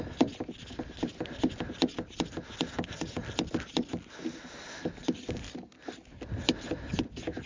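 Small lightweight hand pump inflating a bicycle-size front tyre: quick, rhythmic pumping strokes, each a short rasping hiss and click, several a second, with a brief pause about six seconds in.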